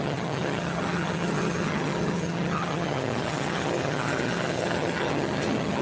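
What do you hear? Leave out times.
Freight train cars (autoracks and covered hoppers) rolling past, steel wheels running on the rails in a steady dense rumble with clicks over the rail joints.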